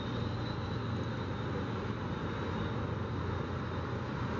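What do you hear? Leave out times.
Steady drone of heavy engine machinery mixed with road traffic: a continuous low engine hum.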